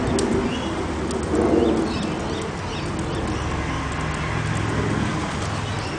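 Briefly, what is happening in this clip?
Doves cooing: soft, low coos repeated several times, with brief high chirps from small birds in between. A steady low hum runs underneath.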